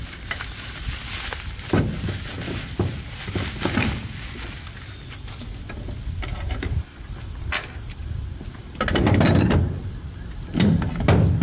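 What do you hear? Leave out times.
Plastic wrapping rustling as it is pulled off a hydraulic thumb's cylinder, with scattered clinks and knocks of the thumb's steel parts being handled and set down on a wooden deck.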